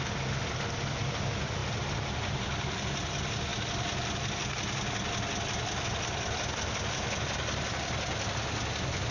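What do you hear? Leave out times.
Engines of loaded dump trucks running steadily at low speed, a deep even hum with no breaks.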